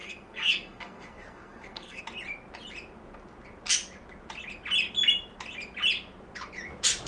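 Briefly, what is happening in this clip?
Budgerigar chirping and squawking in short, irregular calls, with a few sharper, louder squawks scattered among them.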